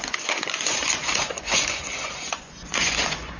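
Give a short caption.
Paper food wrappers and a cardboard takeaway box being handled and opened: repeated crinkling and rustling of paper, with a couple of sharp taps.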